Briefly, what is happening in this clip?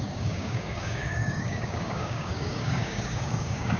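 Several radio-controlled dirt-oval sprint cars racing, with a steady whine from their motors that keeps rising and falling in pitch as they lap the track.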